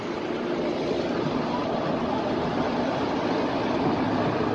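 A vehicle engine running steadily close by, a loud even drone.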